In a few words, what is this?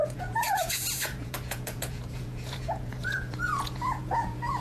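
puppy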